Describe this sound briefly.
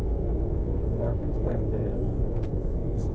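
Class C motorhome's engine and road rumble heard from inside the cab while driving along the highway.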